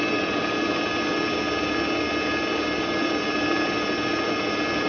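Kenwood Chef stand mixer's electric motor running steadily with a constant whine, driving its pasta-roller attachment as a sheet of noodle dough is fed through.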